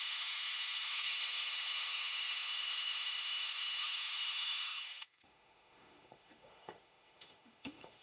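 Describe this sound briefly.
Vertical milling machine with an end mill cutting a groove in an aluminium fixture plate, a steady high-pitched cutting sound.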